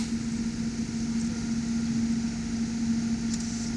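TIG welding arc on mild steel, struck with a short sharp crackle at the start, then burning steadily with a soft hiss over a steady low hum.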